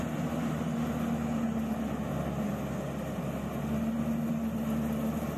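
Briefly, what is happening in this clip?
Yanmar rice combine harvester running steadily as it cuts rice, its engine and threshing machinery making a continuous mechanical drone.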